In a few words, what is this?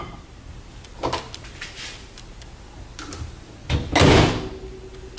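microwave door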